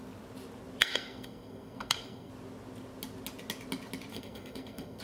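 A plastic squeeze bottle of mayonnaise spurts twice with a sharp hiss as it is squeezed. From about three seconds in, a spoon clinks and scrapes quickly against a glass bowl as the sauce is stirred, over a faint steady hum.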